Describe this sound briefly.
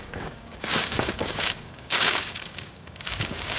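Footsteps crunching on dry leaves, bark and wood debris: several separate crunches.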